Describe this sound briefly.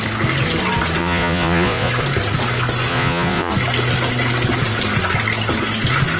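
Bathtub faucet running, a steady stream of water pouring into shallow bathwater.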